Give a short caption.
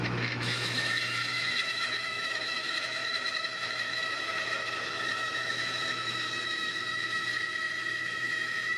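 Band saw cutting through a redwood 4x4 post: a steady motor hum under a whine from the blade in the wood.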